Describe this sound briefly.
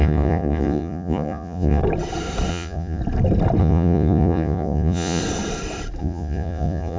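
Scuba diver breathing through a regulator underwater.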